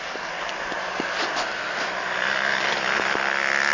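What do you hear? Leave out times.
Two pit bikes' small single-cylinder engines revving up and down as they race round a grass track.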